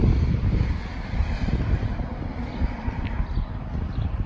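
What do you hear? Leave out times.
Car doors of a 2016 Kia Optima being opened and shut: a few separate thumps and clicks spread out over the stretch, over low handling and wind rumble on a handheld microphone.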